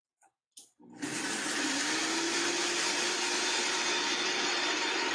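Countertop blender switched on about a second in, its motor running steadily at high speed as it blends a thick salad dressing.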